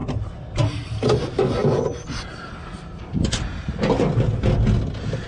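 Handling noise from a sheet-metal hog feeder: irregular rustling, scraping and small knocks as hands move the feeder's control box and wiring.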